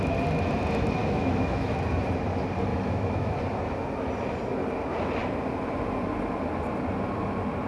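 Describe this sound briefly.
Passenger train running.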